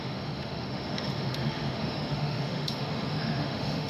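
A steady low hum with a few light clicks from a small soldered circuit board being handled.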